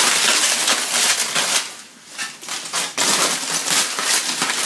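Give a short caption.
Aluminium foil being crumpled and pressed onto a wire armature.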